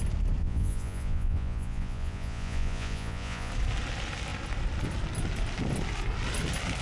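Wind buffeting the camera's microphone: a gusting low rumble, with a higher rushing hiss building near the end.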